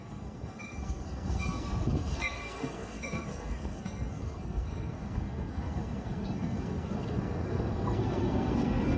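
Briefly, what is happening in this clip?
Amtrak San Joaquin passenger train arriving cab car first, rumbling louder as its bilevel cars roll close past and slow.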